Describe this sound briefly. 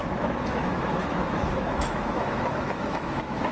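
Steady rush of city traffic on a wet street, with vehicles rolling past and a few small clicks.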